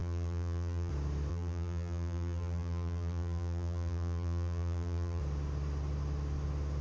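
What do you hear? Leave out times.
Steady drone of a Cessna 172M's four-cylinder Lycoming engine and propeller in cruise, heard inside the cabin, with a deep, even hum that does not change in power.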